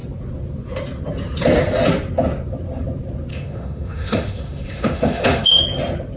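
Scattered light knocks and clinks as a cooking pot and its contents are handled at a kitchen sink, with a brief high-pitched note about five and a half seconds in.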